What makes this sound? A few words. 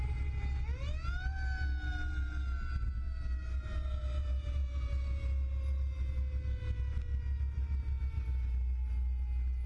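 siren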